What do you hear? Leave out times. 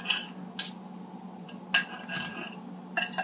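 Metal forks clinking and scraping against a ceramic dinner plate as a cooked T-bone steak is pulled apart: a handful of short, separate clicks and scrapes.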